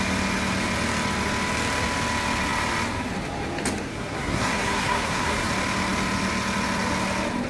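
Automatic pocket-setting sewing machine running with a steady mechanical hum in two runs of about three seconds each. Between them is a short lull with a single sharp click.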